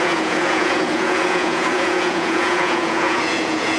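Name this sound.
train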